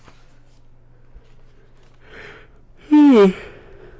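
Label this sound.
sneeze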